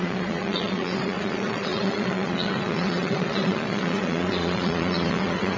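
A steady mechanical hum with a low, even drone, and faint scattered light ticks of a screwdriver working the screw terminals of a motor capacitor.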